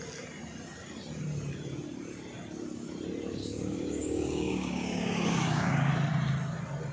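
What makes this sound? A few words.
truck engine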